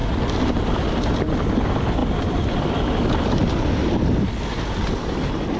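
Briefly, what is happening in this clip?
Wind rushing over the camera microphone of a mountain bike ridden fast down dirt singletrack, mixed with the noise of the tyres rolling on the dirt.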